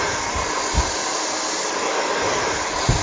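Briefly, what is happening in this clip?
Hair dryer blowing steadily while hair is blow-dried to set the style.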